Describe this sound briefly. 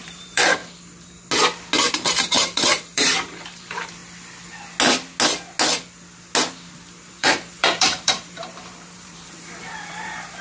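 Metal spatula stirring and scraping in a metal wok, with many sharp clinks of metal on metal, over sauce sizzling.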